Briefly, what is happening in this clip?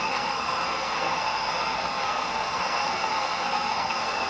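Vertical milling machine running steadily, its spindle and motor giving an even whine with several fixed tones. Three brief clicks come through it.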